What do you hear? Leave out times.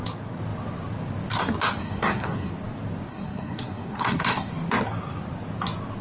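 Computer mouse clicking irregularly, often in quick pairs, as points of a line are placed one after another while tracing a shape in modelling software.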